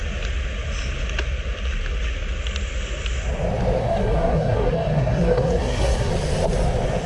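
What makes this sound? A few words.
wind noise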